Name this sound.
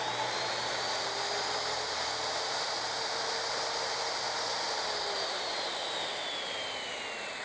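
circular saw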